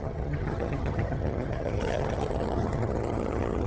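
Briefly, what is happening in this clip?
City-street ambience.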